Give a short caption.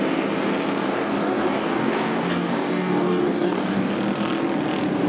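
V8 dirt-track stock car engines running at race pace, their pitch rising and falling as the cars lap the oval.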